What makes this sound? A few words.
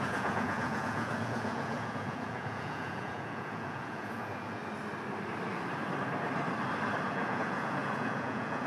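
freight train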